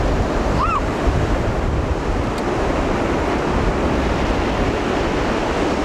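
Sea surf: waves breaking and washing up the beach, a steady rush of noise that fades down near the end.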